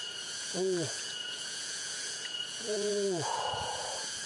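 Two short strained grunts from a man hauling a large rice-field eel out of its burrow in a muddy paddy bank, about a second apart and then near the three-second mark, each falling in pitch. Right after the second comes a brief splash of muddy water as the eel comes out.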